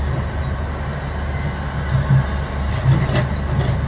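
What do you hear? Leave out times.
Large Tata Hitachi hydraulic excavator working, its diesel engine a steady low rumble.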